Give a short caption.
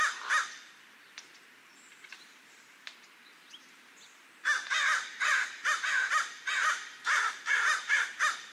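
Crows cawing in bouts of rapid, closely spaced caws.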